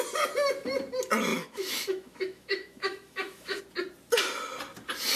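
A person laughing in a quick run of short, evenly spaced 'ha' pulses, then two loud breathy gasps near the end.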